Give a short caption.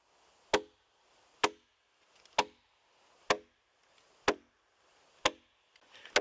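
Hatchet chopping into a fallen spruce log.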